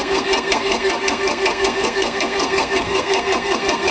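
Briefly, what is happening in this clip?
1974 Long UTB 350 diesel tractor engine on a cold start. A couple of clicks come as the key is turned.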